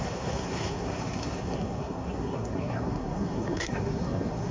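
Steady low outdoor noise at the water's edge, with a few faint bird chirps in the middle and one sharp click a little before the end.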